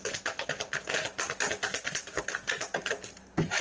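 A deck of tarot cards shuffled by hand: a rapid run of card clicks and slaps, about eight to ten a second, thinning to a few separate clicks near the end as cards are set down.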